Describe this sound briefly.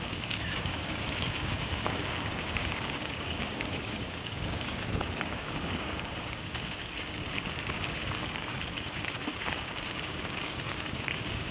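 Tyres rolling over a gravel road: a steady rumble and crunch with small stones crackling and pinging, mixed with wind on the microphone.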